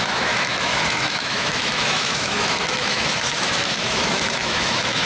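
Model train cars rolling past on their track: a steady clattering rush of metal wheels on rail, with many small rapid clicks.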